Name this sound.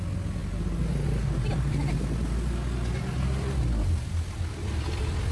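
vehicle engine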